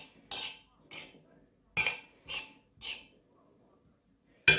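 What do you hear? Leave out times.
A metal spoon scraping through damp steamed couscous against a ceramic plate.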